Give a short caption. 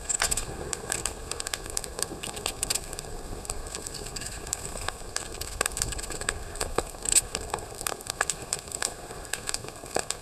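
Small wood campfire crackling, with frequent sharp pops, under a hanging mess tin, along with the soft scraping and slicing of a knife peeling a potato.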